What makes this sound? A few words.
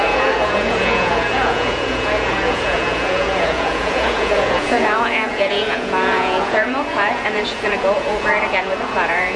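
voices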